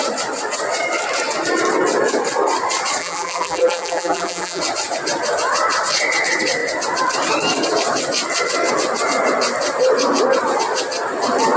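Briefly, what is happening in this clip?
A squirrel gnawing a small palm nut: a fast run of fine scraping ticks, with birds chirping now and then in the surrounding trees.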